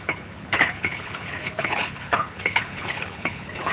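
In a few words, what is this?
pick and shovel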